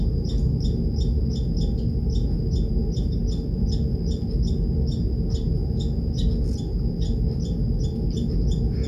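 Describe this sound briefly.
Squirrel chattering.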